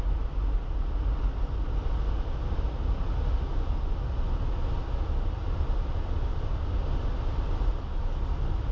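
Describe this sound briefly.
Tesla Model 3 electric drive motor whining and rising in pitch under full acceleration, heard inside the cabin.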